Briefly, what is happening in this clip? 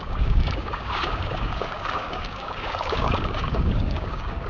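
Seawater gurgling and sloshing around a camera held underwater, heard muffled, with uneven surges throughout.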